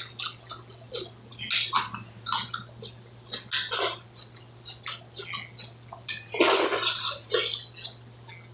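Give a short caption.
Close-up eating sounds of watery rice eaten by hand: wet chewing, lip smacks and slurps, with the squelch of fingers stirring rice in water.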